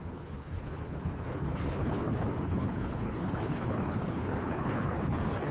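Sea surf breaking and washing onto a sandy beach, a steady wash that swells louder a little over a second in.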